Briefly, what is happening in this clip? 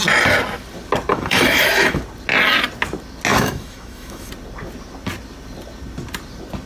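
Cloth rubbing and scrubbing across a kitchen countertop, with scattered knocks and scrapes of dishes and objects being moved.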